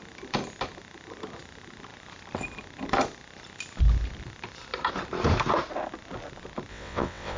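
Scattered clicks and clunks from a newly installed HEOSolution add-on security lock on a Mercedes Sprinter van door being tested: the lock worked by hand and the door handle pulled. There is a dull thump about three and a half seconds in and a cluster of knocks a second later.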